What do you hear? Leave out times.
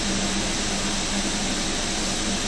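Scania OmniCity double-decker bus idling at a stop, a steady engine hum heard from inside on the upper deck.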